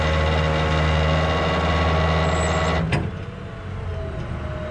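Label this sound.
tow truck winch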